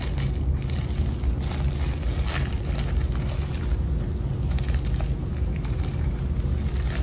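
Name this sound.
paper packaging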